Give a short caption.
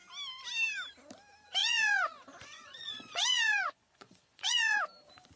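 Cat meowing.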